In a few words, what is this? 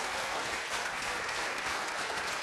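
applause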